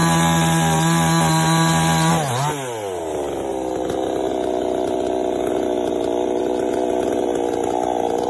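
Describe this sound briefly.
A small chainsaw saws through a thin tree trunk, running at a steady high pitch.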